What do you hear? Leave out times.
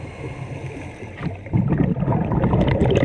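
Scuba diver breathing through a regulator underwater: a short hiss on each inhale.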